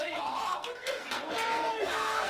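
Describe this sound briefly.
Men laughing hard and shouting, with a few sharp knocks or slaps among the laughter.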